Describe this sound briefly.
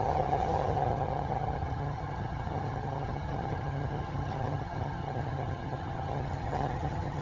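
Hankyu 1300 series electric train running at speed, heard from inside the car: a steady rumble of wheels on rail under a steady whine from the Toyo IGBT inverter-driven motors.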